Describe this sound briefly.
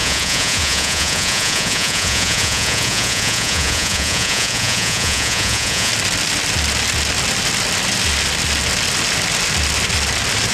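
Heavy rain beating steadily on a car's windshield and roof, heard from inside the moving car.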